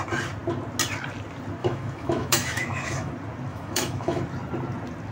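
A metal spoon stirring egg curry in a pot: light clinks and scrapes against the pot, with three sharper knocks about a half, two and three and a half seconds in, over the faint sound of the liquid gravy moving.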